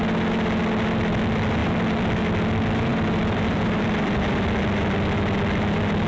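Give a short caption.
Blade 350 QX3 quadcopter's brushless motors and propellers humming steadily as it hovers, heard loud and close from its own on-board camera.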